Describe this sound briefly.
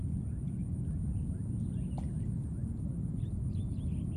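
Outdoor ambience.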